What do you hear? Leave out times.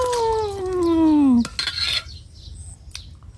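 A woman's long, drawn-out vocal sound made with pursed lips.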